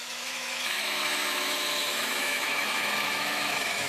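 Corded angle grinder with a cutoff wheel cutting through the Jeep Cherokee's front sheet metal: a continuous high whine, a little louder after about a second.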